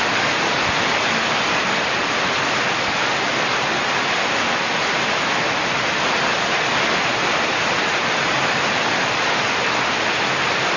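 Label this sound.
rain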